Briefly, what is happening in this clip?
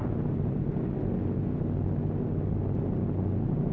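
Steady drone of aircraft engines.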